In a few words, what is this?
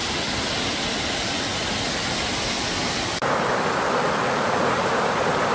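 stream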